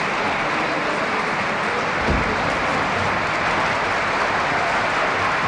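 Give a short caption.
Concert audience applauding after the orchestra stops playing.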